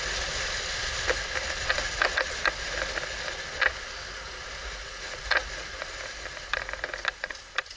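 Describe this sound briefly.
Motorcycle ride heard through a handlebar-mounted camera's housing.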